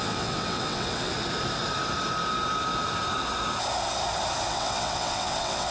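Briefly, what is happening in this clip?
F-35A fighter's jet engine running as it taxis: a steady rushing noise with high, steady whining tones.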